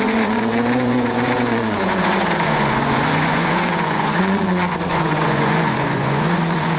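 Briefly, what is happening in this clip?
Armattan Rev2 quadcopter's brushless motors and propellers whining, heard through the onboard camera.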